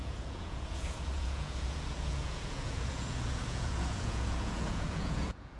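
Road traffic: a motor vehicle's engine running close by with a low rumble over general street noise. The sound drops abruptly about two-thirds of the way through to quieter traffic ambience.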